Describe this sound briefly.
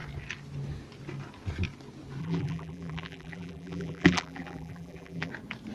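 Ram eating feed from a plastic bucket.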